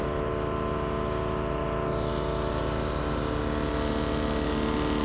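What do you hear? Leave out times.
Towable wood chipper with a twin-cylinder Honda engine running steadily at speed.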